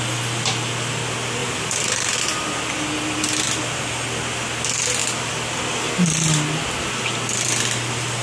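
A ratchet wrench clicking in short runs, about five strokes roughly a second and a half apart, as it turns bolts down in the engine block, over a steady low hum.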